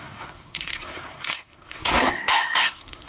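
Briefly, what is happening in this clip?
Shotgun firing at steel targets.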